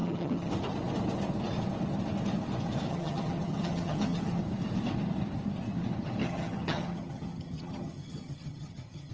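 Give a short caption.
Small Jung narrow-gauge diesel locomotive's engine running with an even chugging pulse.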